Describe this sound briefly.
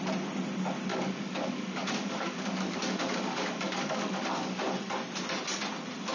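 Heavy rain heard from behind a closed window: raindrops striking the glass and sill in many irregular taps and clicks over a steady hiss of the downpour.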